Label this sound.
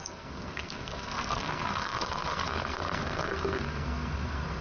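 pouring coffee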